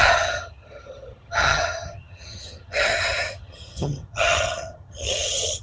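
A woman breathing hard through her mouth, about six sharp breaths roughly a second apart: panting from the chilli burn of Carolina Reaper peppers in her mouth and throat.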